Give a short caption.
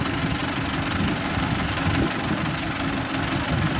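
Diesel engines running steadily: a small tracked tractor creeps down onto a steel ramp bridge, with Kubota DC70 combine harvesters running close by.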